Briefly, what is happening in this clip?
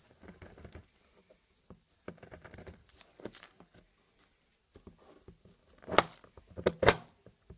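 Knife blade cutting through a block of soap and its piled shavings.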